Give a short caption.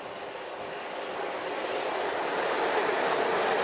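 A South West Trains electric multiple unit passing at speed.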